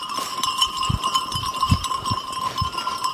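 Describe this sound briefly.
Bells on a flock of sheep ringing and clanking without a break.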